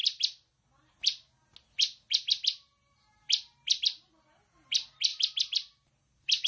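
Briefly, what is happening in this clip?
Caged bar-winged prinia (ciblek) calling.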